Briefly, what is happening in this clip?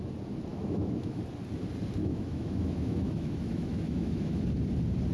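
Thunder rumbling on and on with the steady hiss of rain.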